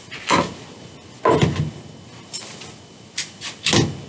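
Scattered knocks and clicks of kitchen utensils handled on a countertop, about six in all, the loudest about one and a half seconds in.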